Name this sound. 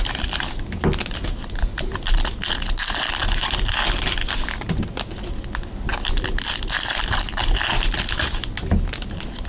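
card pack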